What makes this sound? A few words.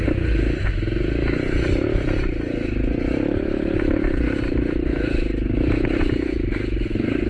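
motorcycle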